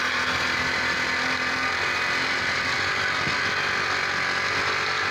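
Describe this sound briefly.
A 50 cc minibike's small engine running steadily under way.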